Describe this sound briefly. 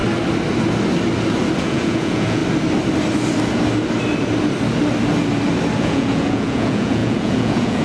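Ex-JR East 205-series electric commuter train pulling into the platform and braking to a stop. Its running whine falls slowly in pitch as it slows.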